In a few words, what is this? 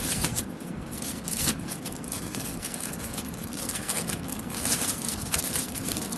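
plastic bag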